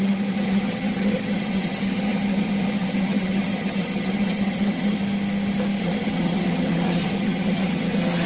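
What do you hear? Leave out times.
Small engineer's lathe running at steady speed, its motor and drive giving a constant hum, while a cam is copy-turned from a pattern with a follower.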